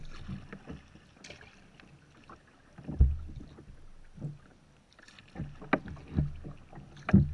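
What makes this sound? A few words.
kayak paddling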